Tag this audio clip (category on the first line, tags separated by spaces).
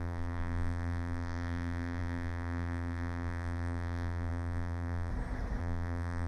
Soundscapes > Nature
nature artistic-intervention alice-holt-forest soundscape data-to-sound phenological-recording weather-data raspberry-pi sound-installation natural-soundscape modified-soundscape Dendrophone field-recording